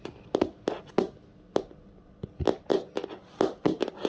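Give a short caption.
Close-miked crunching and sharp, irregular clicks.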